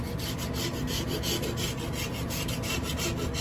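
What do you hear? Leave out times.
Razor blade scraping the flange face of a Detroit Diesel 8V-53 exhaust manifold in rapid, repeated strokes, cleaning the gasket surface flat.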